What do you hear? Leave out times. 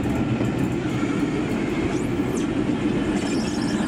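Railway coach running at speed, heard from its open window, with steady wheel-on-rail noise, while a CrossCountry Voyager diesel train passes close alongside on the next track.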